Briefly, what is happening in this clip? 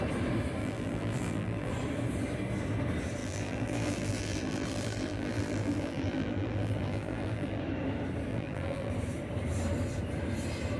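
Double-stack intermodal train's container well cars rolling past at speed: a steady rumble and clatter of steel wheels on the rails, with a faint high wheel squeal from the curve.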